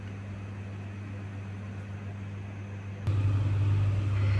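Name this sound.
hum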